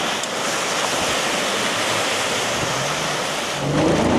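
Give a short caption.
Caspian Sea waves washing in with wind, a steady rushing noise.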